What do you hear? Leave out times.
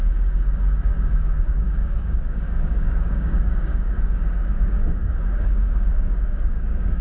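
Diesel railcar's engine running steadily with the low rumble of the train rolling along the track, heard from inside the driver's cab.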